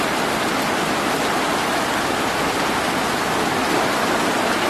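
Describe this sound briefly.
Steady rain, an even hiss that neither rises nor falls, with no traffic or voices standing out.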